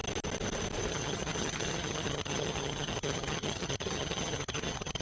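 Loud, steady engine rumble mixed with rushing noise, with a constant thin high whine over it.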